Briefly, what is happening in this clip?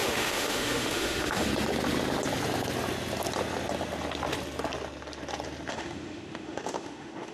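Tyres of a Mercedes G500 crawling over loose rocks and gravel: a dense crunching with many sharp stone clicks and pops, and a low engine hum underneath.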